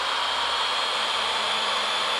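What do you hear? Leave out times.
Cordless drill driving a large screw through a pilot hole into a wooden beam.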